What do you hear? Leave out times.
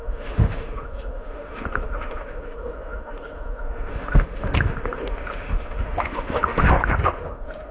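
Creek water rushing, heard muffled through a submerged waterproof action camera.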